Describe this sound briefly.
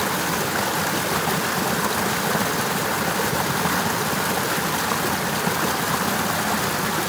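Water of a partly frozen river running steadily under and around the ice, an even rushing that does not change.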